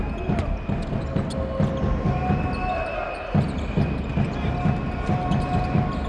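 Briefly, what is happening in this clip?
Basketball arena game sound: crowd voices and chanting over the thud of a basketball being dribbled, with short sneaker squeaks on the hardwood court.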